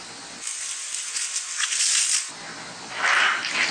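A plastic shipping pouch being cut open with scissors and handled: hissy crinkling in two stretches, the first about two seconds long, the second shorter about three seconds in.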